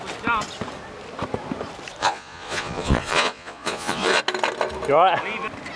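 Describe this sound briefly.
Stunt scooter wheels rolling on concrete, with repeated sharp clacks and knocks as the wheels and deck strike the ground.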